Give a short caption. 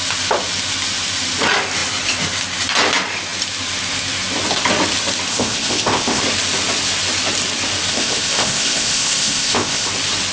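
Corn fried rice sizzling in a hot frying pan as it is stirred and turned with a wooden spatula, with a steady frying hiss and the scrape of rice and spatula in the pan.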